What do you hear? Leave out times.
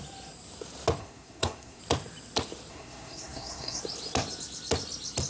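Stone pestle knocking on sun-wilted Indian gooseberries (amla) laid on a dried palm-leaf sheath, cracking them open to free the seeds.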